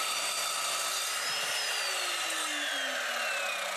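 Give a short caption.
Evolution Rage4 185 mm 1250 W chop saw cutting through a wooden post at a 45-degree angle, its motor whine sagging slightly under load.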